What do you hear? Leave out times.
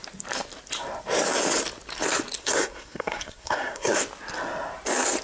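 Close-up eating of noodles in spicy broth.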